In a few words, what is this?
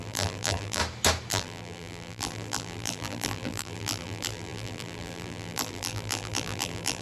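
power tool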